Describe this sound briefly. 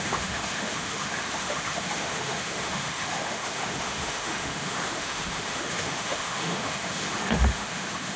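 Small creek flowing steadily.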